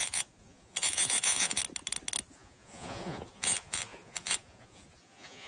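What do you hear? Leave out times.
Fishing reel ratcheting in about eight short bursts of clicking, while a heavy carp is played on the line and still pulling hard.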